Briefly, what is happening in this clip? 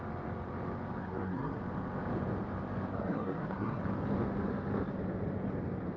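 Kawasaki KLX125's single-cylinder four-stroke engine running as the bike rides downhill, with wind rushing over a helmet-mounted microphone.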